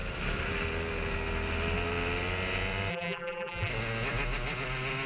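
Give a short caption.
Racing kart engine heard from on board the kart, its pitch climbing on the straights and dropping under braking for the corners, again and again through the lap, over a steady rushing hiss of wind.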